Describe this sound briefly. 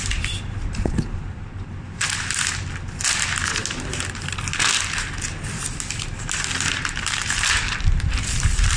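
Sheets of white florist's wrapping paper being handled, folded and crinkled around a bouquet: irregular crackling and rustling, louder in some stretches and lighter in others.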